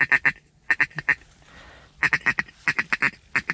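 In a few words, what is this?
duck call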